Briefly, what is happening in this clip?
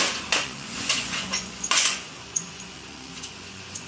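Metal transmission parts clinking as they are handled on a steel bench.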